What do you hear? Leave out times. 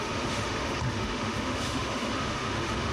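Steady rushing noise throughout, with a few light sharp knocks, likely a wooden spoon against the steel pot, as cream is stirred into the sauce.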